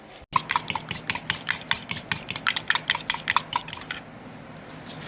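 Metal spoon whisking three raw eggs in a ceramic mug: a fast run of clinks, several a second, as the spoon strikes the sides, stopping about four seconds in.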